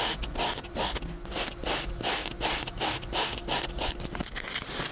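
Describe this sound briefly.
Kinetic sand being sliced with a plastic knife.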